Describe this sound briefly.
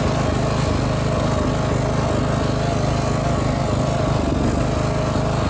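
Riding lawn mower engine running steadily while the mower is being driven.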